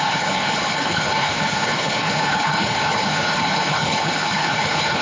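Heat gun running steadily: an even rush of blown air with a steady high whine.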